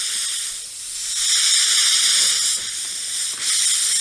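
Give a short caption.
Lombard steam log hauler venting steam.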